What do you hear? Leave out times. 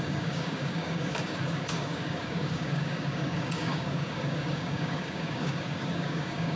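Wooden spatula stirring and tossing glass noodles in a frying pan, with scattered clicks and knocks against the pan.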